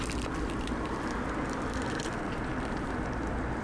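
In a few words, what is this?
bread crust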